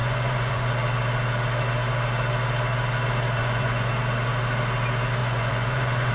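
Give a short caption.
Metal lathe running steadily while turning down a steel bar, its motor and gearing giving a loud, even hum with a few faint brief hisses high up.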